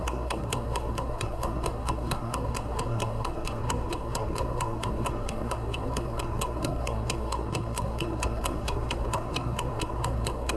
Sound effects > Objects / House appliances
CLOCKTick-Blue Snowball Microphone Timer Ticking Nicholas Judy TDC
A timer ticking.
Blue-brand, Blue-Snowball, cooking, egg, tick, timer